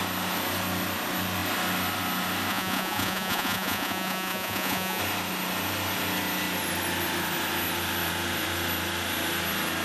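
The 34 Luhrs boat's single inboard diesel engine running steadily, heard close up through an open engine hatch, with a deep, slightly pulsing low note.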